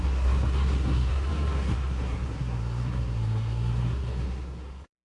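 Engine of a MAESA artillery-towing military truck running steadily with a low hum. It fades briefly, then cuts off abruptly near the end.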